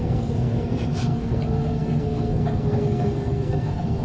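Kawasaki Heavy Industries C151 metro train running at restricted speed, heard inside the car: a low rumble of wheels on the rails with several steady hums from its GTO-VVVF traction motors.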